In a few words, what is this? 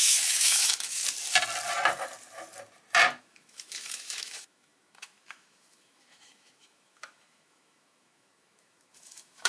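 plastic bag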